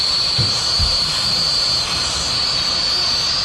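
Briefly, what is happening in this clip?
Brazing torch burning steadily on a copper refrigerant line joint: a continuous hiss with a steady high whistle over it.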